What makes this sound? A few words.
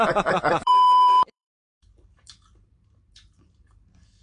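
eating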